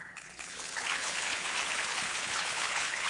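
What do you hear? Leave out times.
Audience applauding.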